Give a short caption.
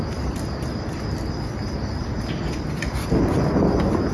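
Insects chirping steadily in a high-pitched, cricket-like trill.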